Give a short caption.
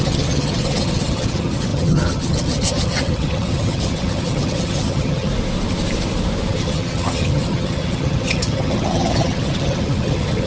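Graphite pencil scratching and rubbing on drawing paper in steady shading strokes, with light ticks of the lead.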